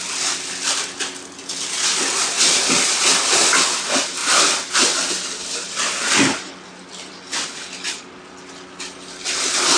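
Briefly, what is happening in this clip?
Plastic wrapping rustling and crinkling as it is handled, in stretches with short pauses between them.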